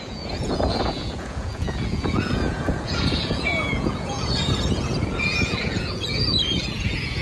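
Gulls calling, a run of short, repeated cries one after another, over a steady low background noise.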